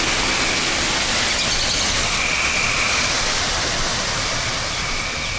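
Steady rush of flowing water. A few short high tones sound over it, with a quick trill about two seconds in.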